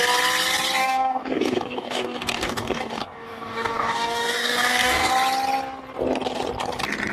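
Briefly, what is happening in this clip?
McLaren supercar's twin-turbo V8 under hard acceleration.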